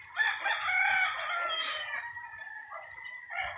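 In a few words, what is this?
rooster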